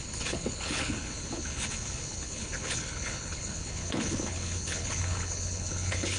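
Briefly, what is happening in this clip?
Crickets chirring steadily and high-pitched in the background, with a few soft knocks of a spoon in a plastic soup bowl.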